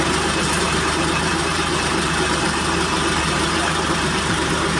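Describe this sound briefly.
Boom truck's engine idling steadily, kept running to work the crane.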